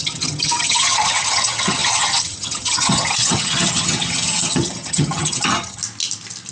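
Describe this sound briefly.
Tap water running into a pan in a steel sink as raw meat is rinsed by hand.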